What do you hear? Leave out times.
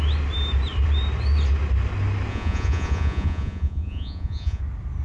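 Small birds chirping with short rising calls, over a steady low rumble.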